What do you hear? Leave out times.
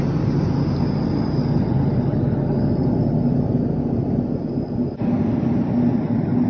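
Steady cabin noise of an airliner in flight: jet engines and rushing air with a low steady hum.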